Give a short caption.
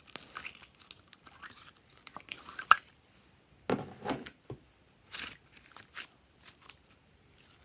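Glossy slime being pressed and squeezed by hand out of the cells of a plastic tray.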